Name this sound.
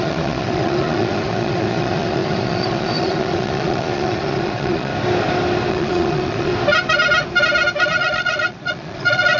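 bus horn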